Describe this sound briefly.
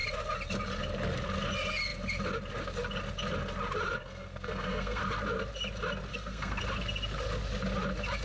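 Tractor-drawn disc harrow working through plowed clods: the steel disc blades cut and scrape the soil and the frame clatters irregularly over the tractor engine's steady running.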